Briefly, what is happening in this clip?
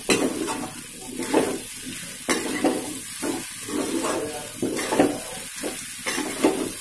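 Sago pearls, potatoes and peanuts frying in a pan, sizzling steadily while a metal spatula stirs and scrapes through them in irregular strokes.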